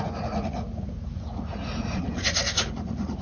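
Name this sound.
toothbrush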